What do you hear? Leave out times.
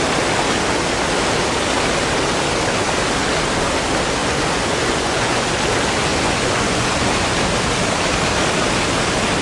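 Waterfall water rushing in a steady, even roar.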